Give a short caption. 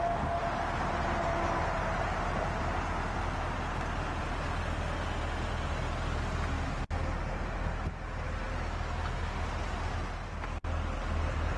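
Steady road-traffic noise with a low rumble.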